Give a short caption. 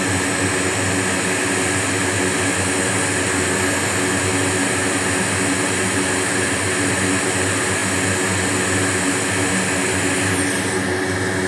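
Hot air rework station blowing steadily while it reflows the solder under a chip on a MacBook logic board.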